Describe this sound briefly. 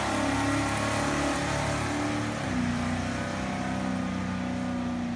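Drag-race car engines revving hard and accelerating away down the strip, in several short runs cut together, with crowd voices underneath.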